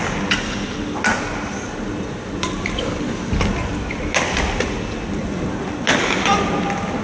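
Badminton rackets striking the shuttlecock in a rally: several sharp cracks at irregular intervals, the loudest about a second in.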